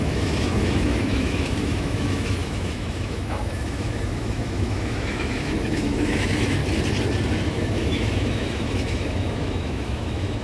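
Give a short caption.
Loaded freight hopper wagons rolling past on steel wheels with a steady low rumble.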